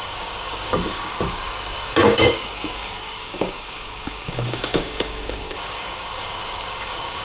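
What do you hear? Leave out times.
Spiced tomato and pineapple broth simmering in a frying pan on a gas burner, a steady soft hiss, with a wooden spatula scraping and knocking against the pan now and then.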